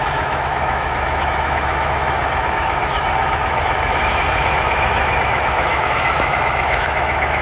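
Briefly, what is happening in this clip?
Distant diesel locomotive engine running, slowly growing louder, under a steady high insect trill.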